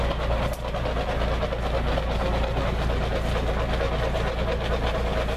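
Tour wagon's engine running steadily, with a rattling undertone.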